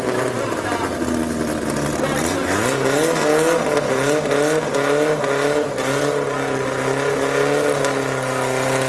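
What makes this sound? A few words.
car engine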